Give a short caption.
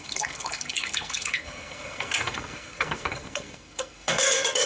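Ponzu glugging out of a tipped bottle into a ceramic bowl in a quick run of gurgles.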